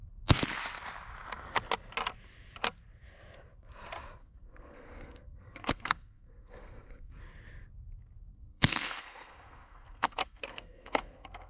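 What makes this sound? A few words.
rifle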